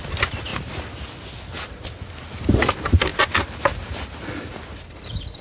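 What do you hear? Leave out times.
Spade digging into compost in a wooden bin.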